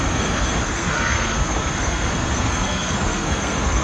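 Woodland ambience: steady low background noise with thin, steady insect tones over it. About a second in, a brief high call of two quick sliding notes sounds once.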